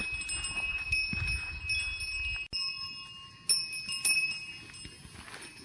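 Bells worn by grazing horses ringing and clanking as the horses move. After a short break, birds chirp and more bell tones sound.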